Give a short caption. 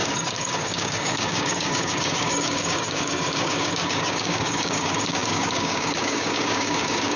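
Belt-driven chaff cutter running steadily, its cutter flywheel turning with a fast, even clatter and a steady high whine.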